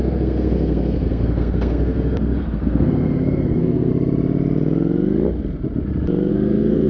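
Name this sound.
motorcycle engine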